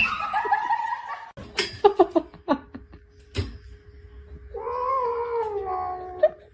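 A domestic cat yowling in two long, wavering calls, with a short burst of human laughter between them.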